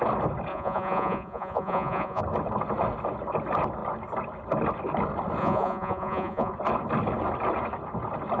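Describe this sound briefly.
Water rushing and splashing along the hull of a small sailing dinghy under way through chop, a continuous rushing broken by many quick splashes.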